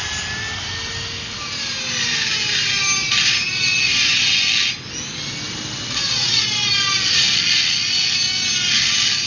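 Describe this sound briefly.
Handheld electric die grinder with a rotary burr grinding the steel of a truck's front axle beam. The motor whine dips in pitch as the burr bites and rises again when eased off, in three long spells with two brief letups.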